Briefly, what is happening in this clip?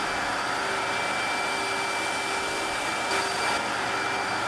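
Portable carpet extractor running with a Rotovac rotary head scrubbing wet carpet: a steady rushing vacuum hum with a faint whine, as water is sprayed and sucked back up.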